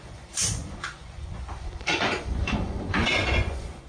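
Knocks and metallic clatter from handling a gas range's oven rack and door: a sharp knock under a second in, then two bouts of rattling, the second with a ringing metallic tone.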